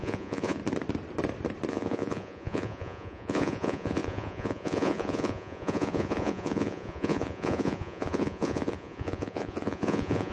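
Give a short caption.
Fireworks display going off: a dense, continuous crackling of many small bangs and pops, with no pause.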